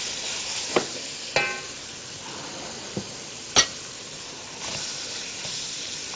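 Flour sizzling steadily as it is lightly toasted in a hot pan and stirred, the first stage of a béchamel. Several sharp knocks of a utensil against the pan break in, and one of them rings briefly.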